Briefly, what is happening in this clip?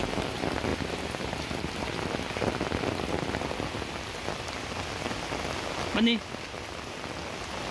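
Heavy downpour: a steady, dense hiss of rain falling on foliage and a concrete path.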